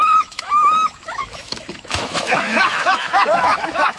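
Small dog yipping in short, high-pitched calls about twice a second. About halfway through, a louder jumble of overlapping sounds takes over.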